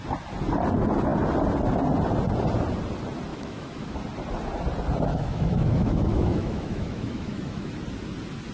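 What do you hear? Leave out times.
Steady rain with a thunderclap.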